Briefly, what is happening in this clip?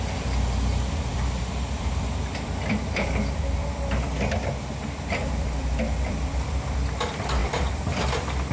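Diesel engines of an excavator and a piling rig running steadily.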